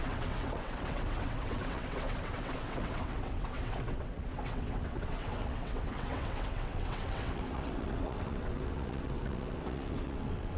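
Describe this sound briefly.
Off-road 4x4 driving over a rough gravel floor inside a tunnel.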